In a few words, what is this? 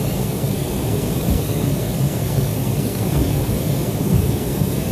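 subway train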